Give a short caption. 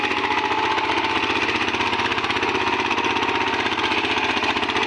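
Single-cylinder diesel engine of a two-wheel walking tractor running steadily under load, pulling a trailer, with a fast, even beat.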